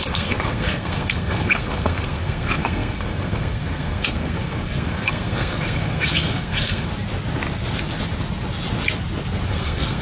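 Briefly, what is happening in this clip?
A person eating noodles with chopsticks from a bowl: short, irregular slurps and chewing smacks.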